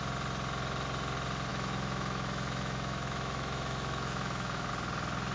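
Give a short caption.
Small engine running steadily under load, driving a rice-milling machine that is milling paddy, with the mill's mechanical hum and rattle over the engine note.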